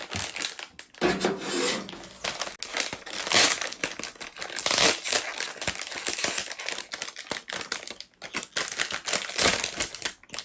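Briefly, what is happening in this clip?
A kraft paper pastry bag and a white paper wrapper crinkling and rustling as they are handled and opened, with many small irregular crackles.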